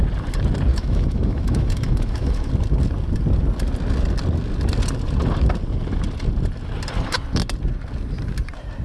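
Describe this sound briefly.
Mountain bike rolling fast down a dry dirt trail: wind buffeting the microphone over the tyres' rumble on loose dirt, with frequent rattles and clicks from the bike as it rides over rough ground.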